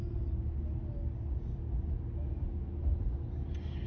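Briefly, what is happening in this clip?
Road noise inside a moving car's cabin: a steady low rumble.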